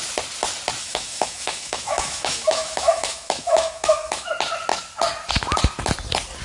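A rapid, even series of sharp clicks or taps, about four a second, with a faint wavering tone in the middle stretch.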